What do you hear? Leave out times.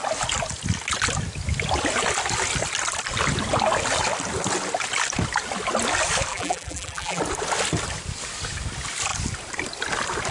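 A wooden paddle dipping and pulling through calm lake water, stroke after stroke, as a dugout canoe is paddled, with splashing and dripping from the blade.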